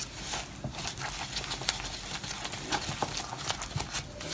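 Wooden spoon stirring thick banana cake batter by hand in a plastic tub: faint, irregular scraping and soft knocks of the spoon against the tub.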